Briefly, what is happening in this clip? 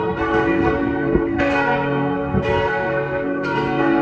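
Three 1964 Otto church bells, tuned C-sharp, F-sharp and A-sharp, swinging and ringing together as a partial peal for Sunday service. Their strokes overlap in a dense, uneven stream over the lasting hum of the bells.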